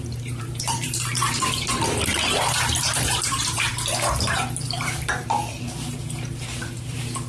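Bath water sloshing and splashing as a person stands up in a filled bathtub, with water dripping and trickling off her body and wet clothes back into the tub; the splashing is loudest a little over two seconds in.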